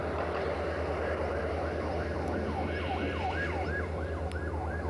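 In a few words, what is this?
train engine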